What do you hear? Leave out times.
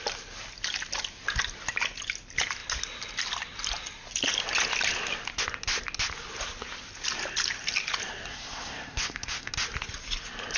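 Spray bottle worked close to the microphone: a series of short hissing sprays with clicks and crackles between them.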